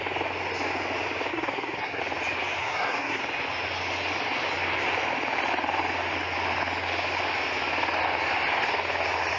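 Steady drone of aircraft passing overhead: an HC-130 four-engine turboprop tanker flying with two HH-60 Pave Hawk helicopters, with a steady low hum under the noise.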